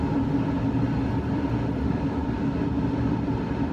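Steady fan hum with a constant drone and a clear, unchanging tone, without rise or fall.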